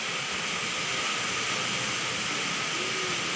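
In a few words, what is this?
rain and wind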